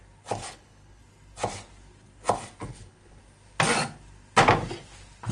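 Kitchen knife cutting a potato into chips on a chopping board: six separate knocks as the blade goes through the potato onto the board, about one a second, the two near the end loudest.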